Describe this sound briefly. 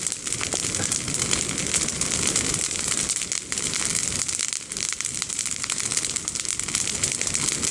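Bonfire of freshly pruned green olive branches and leaves crackling steadily in a dense, rapid patter of fine pops.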